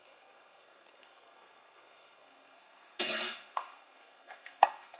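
Several sharp plastic clicks and knocks near the end as the clear plastic lid is set onto an electric coffee grinder, after a short noise about three seconds in; before that, quiet room tone. The grinder is not running.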